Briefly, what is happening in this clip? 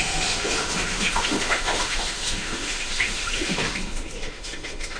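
Water running from a bathroom tap into a sink, splashing.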